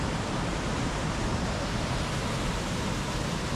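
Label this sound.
waterfall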